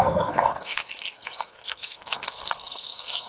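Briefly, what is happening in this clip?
Hands splashing and scooping in shallow muddy ditch water while mud and sticks are packed to mend a leaking earth dam.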